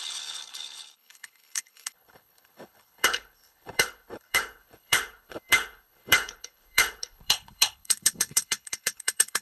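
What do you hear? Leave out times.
A hand hammer strikes a red-hot ball peen hammer head on a steel anvil, forging it into a tomahawk head; each blow rings.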